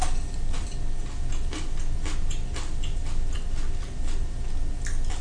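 Close-miked eating: a person chewing, with many irregular crisp clicks and crunches from the mouth, over a steady low hum.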